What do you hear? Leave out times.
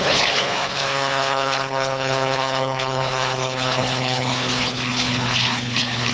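Fletcher Fu-24 topdressing aircraft's 400 hp piston engine and propeller droning steadily through a low pass.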